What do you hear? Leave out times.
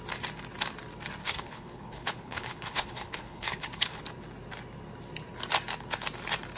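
MoYu WeiLong WRM V9 magnetic 3x3 speedcube being turned fast, a dense run of plastic clicks and clacks from its layers.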